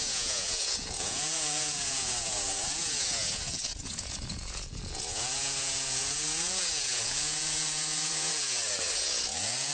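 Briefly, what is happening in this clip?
Stihl MS 180 two-stroke chainsaw cutting through branches.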